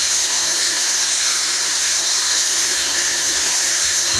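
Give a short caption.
Cordless drill running steadily as it bores a pilot hole through a balsa wing's trailing edge into the wing mount.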